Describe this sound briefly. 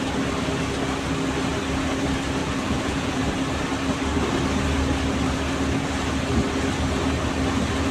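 Steady drone inside a vehicle's cabin driving on a wet road in heavy rain: engine and tyre noise with a constant hum, rain on the windshield.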